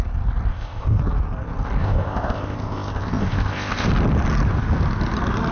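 Homemade 220 cc V4 four-stroke model aircraft engine running with its three-blade propeller, a steady hum under heavy wind noise on the microphone. About three and a half seconds in it turns louder and broader as the plane comes in low and close to land.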